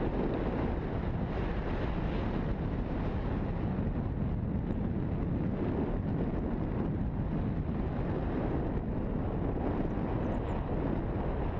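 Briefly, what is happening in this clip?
Loud, steady wind noise from the airflow buffeting the microphone of a pole-mounted action camera in flight under a tandem paraglider.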